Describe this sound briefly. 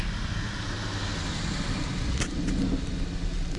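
Ford Mustang GT's 5.0-litre V8 approaching and driving past.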